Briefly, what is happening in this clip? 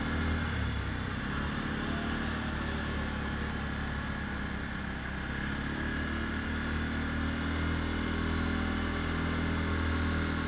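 ATV engine running while riding on sand, its pitch rising and falling several times as the throttle changes, over a steady hiss.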